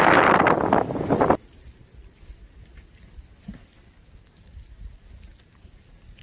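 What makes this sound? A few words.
wind noise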